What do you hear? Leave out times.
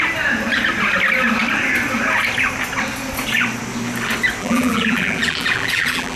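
A group of budgerigars chattering: a continuous run of short chirps and warbling calls, several birds at once.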